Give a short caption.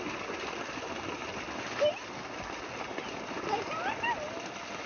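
Water gushing hard from an irrigation pipe outlet into a flooded rice paddy: a steady loud rush of water, with a child's voice calling out over it now and then.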